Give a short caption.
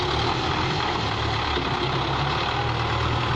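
Belarus 510 tractor's diesel engine running steadily while its front loader scoops and lifts a bucket of dung, the low drone swelling and easing at times as the loader works.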